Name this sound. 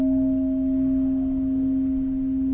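bell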